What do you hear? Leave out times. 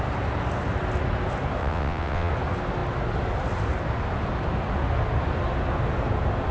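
Distant jet rumble of an Airbus A380's four engines, steady and slowly growing louder.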